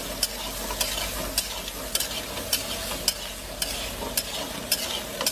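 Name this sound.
stirring in pan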